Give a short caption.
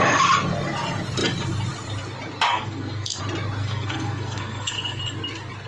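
Metal lathe turning a steel shaft.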